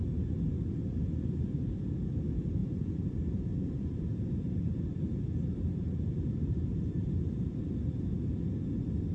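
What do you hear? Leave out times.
Steady low rumble of a jet airliner's engines and airflow heard inside the passenger cabin.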